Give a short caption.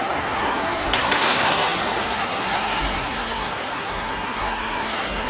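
Downtown street traffic noise: a steady hiss of vehicles.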